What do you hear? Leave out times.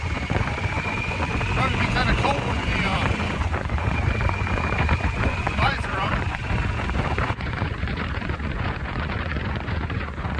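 Yamaha Super Ténéré parallel-twin motorcycle engine running as the bike is ridden.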